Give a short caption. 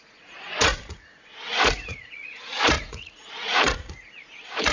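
Birds chirping faintly.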